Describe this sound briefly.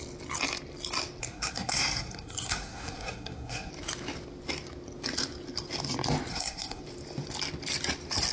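Biting and chewing a crispy breaded fried chicken tender: scattered crunches.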